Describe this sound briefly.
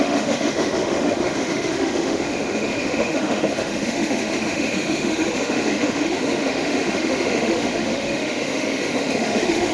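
Freight train cars rolling past at close range, a continuous rumble and rattle of steel wheels on rail, with a thin steady high tone running above it.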